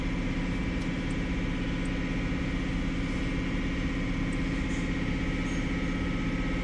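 Steady low mechanical hum that holds unchanged, with an even drone and no rise or fall.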